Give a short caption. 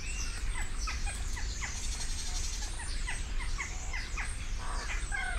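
A flock of small birds in a leafy tree chirping and calling all at once, a continuous overlapping chatter of short, quick calls. A steady low rumble runs underneath.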